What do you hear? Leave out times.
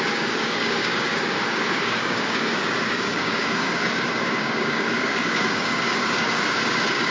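John Deere 9780i CTS combine harvester running steadily, a dense mechanical din with a constant high whine over it.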